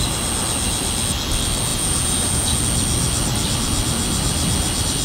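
Insects singing: a steady high-pitched buzz with a few brief breaks, and a fast pulsing trill lower down, over a low outdoor rumble.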